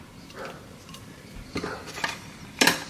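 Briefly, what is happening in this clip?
Kitchen clatter while cheesecake batter is poured out of a blender jar: scattered knocks and short scraping bursts.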